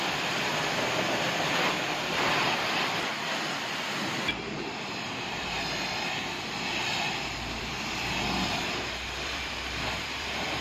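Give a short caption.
High-pressure washer jet spraying water onto a car's body.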